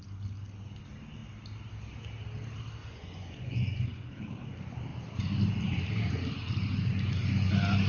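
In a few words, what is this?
engine hum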